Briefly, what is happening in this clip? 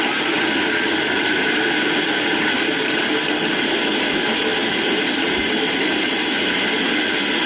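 Countertop blender running steadily as it blends ice, a banana and liquid into a frozen cocktail.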